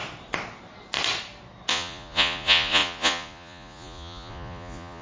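Stiff gold-foil playing cards snapping as they are flicked off the deck, about eight or nine sharp snaps at uneven intervals that stop about three and a half seconds in.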